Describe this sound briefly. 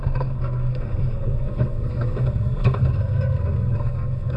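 ATV engine running steadily as the quad drives over rough ground, with frequent small rattles and knocks throughout.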